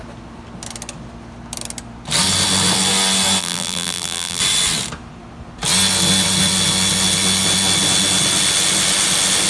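Cordless impact wrench with a T50 Torx bit running on a car seat's rear mounting bolt to back it out. It runs for about three seconds, stops briefly, then runs again, with a steady whine; a few light clicks come just before the first run.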